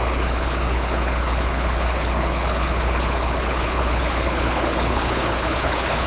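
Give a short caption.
Water tanker truck's diesel engine idling steadily, with a few sharp clicks here and there.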